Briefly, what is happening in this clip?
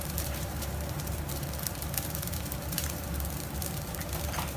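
Rice frying in a nonstick pan over a gas flame: a steady sizzle with scattered sharp pops and clicks.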